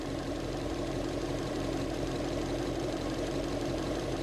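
Subaru WRX's flat-four boxer engine idling steadily.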